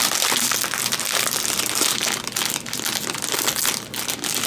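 Clear plastic snack bag crinkling and crackling in the hands as it is pulled and worked open.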